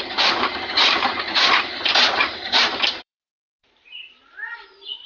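A flywheel chaff cutter chopping green fodder: seven even, sharp chops, a little over half a second apart. They stop abruptly about three seconds in, and faint bird chirps follow.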